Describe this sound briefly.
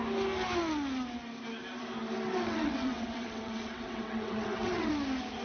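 IndyCar race cars' twin-turbo V6 engines passing one after another at racing speed, each engine note dropping in pitch as the car goes by, about twenty passes in all over a steady hum.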